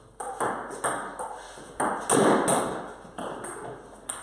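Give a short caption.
Table tennis rally.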